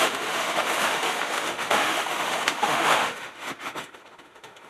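Packaging being pulled open by hand, rustling and crinkling steadily for about three seconds, then thinning to a few scattered crackles as it quiets.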